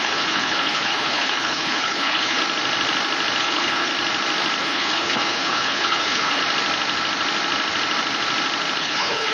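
1997 Honda Civic EX's four-cylinder engine idling steadily, heard close up from the open engine bay, in its first minute after a cold start.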